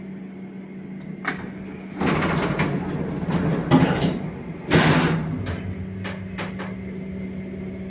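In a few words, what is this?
elevator door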